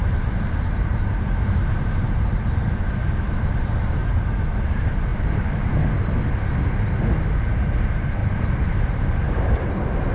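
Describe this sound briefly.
Hankyu 7000 series electric train running between stations, heard from inside the front car: a steady rumble of wheels on rail with a faint constant high whine.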